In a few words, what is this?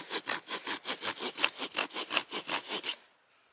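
hand saw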